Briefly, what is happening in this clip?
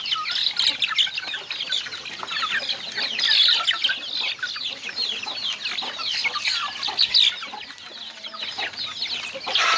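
A flock of native chickens clucking and peeping continuously while they feed.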